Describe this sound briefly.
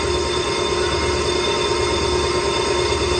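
Brake lathe turning a warped brake disc while its cutting tool takes a resurfacing pass across the face. It gives a steady metallic whine of several held tones that does not change.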